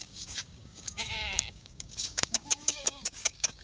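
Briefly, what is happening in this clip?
Young Beetal goat bleating.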